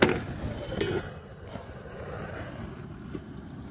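Hot water poured from a collapsible silicone kettle into an enamel mug, with a sharp click about a quarter second in and a second knock about a second in, over a steady low rumble.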